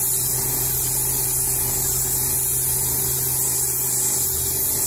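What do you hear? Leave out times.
Airless paint sprayer gun spraying with a steady loud hiss.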